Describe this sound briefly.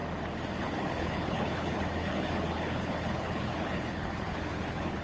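Class 450 Desiro electric multiple unit running at low speed: a steady rumble and hum with a faint steady whine, unchanging throughout.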